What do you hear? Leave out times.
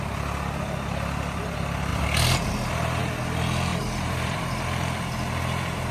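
Swaraj tractor's diesel engine running steadily.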